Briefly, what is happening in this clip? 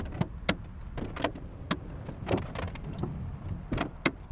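Scattered sharp clicks, taps and knocks, with a few low rumbles, from a stainless sheet-metal door panel being handled and fitted against the snowcat's body.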